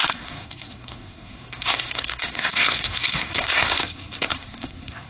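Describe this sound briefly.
Foil wrapper of a Donruss football card pack crinkling and tearing as it is ripped open by hand.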